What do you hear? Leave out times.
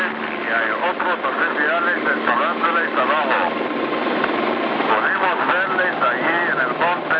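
Helicopter running steadily.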